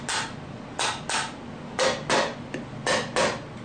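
Soft-face hammer tapping the valve stem tips and spring retainers of a small-block Chevy 350 cylinder head, two quick taps about once a second as it moves from valve to valve, to make sure the valve keepers are seated.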